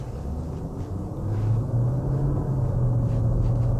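Steady low rumble of a Genesis EQ900 Limousine's 5.0 V8 and tyres, heard inside the cabin while driving slowly; it grows a little louder about one and a half seconds in.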